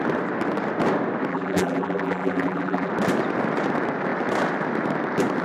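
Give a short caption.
Many distant fireworks and firecrackers going off at once across the city: a continuous dense rumble of overlapping bangs.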